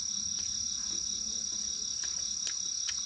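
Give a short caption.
Steady chorus of insects, a continuous high shrill.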